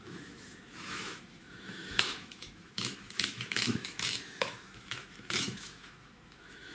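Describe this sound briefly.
Filleting knife cutting the backbone out of a chum salmon on a plastic cutting board: irregular sharp clicks and short crunching scrapes as the blade passes over the rib bones and spine.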